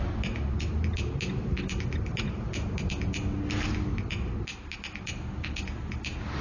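A car rolling in slowly, its low engine and tyre rumble dropping away about two thirds of the way through as it comes to a stop, under a run of sharp clicks about three a second.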